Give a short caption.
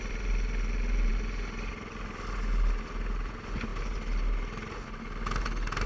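Go-kart engine running at racing speed, its level rising and falling through the laps, with a heavy low wind rumble on the helmet-mounted microphone.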